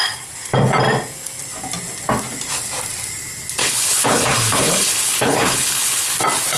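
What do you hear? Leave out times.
Oat cake frying in olive oil in a frying pan.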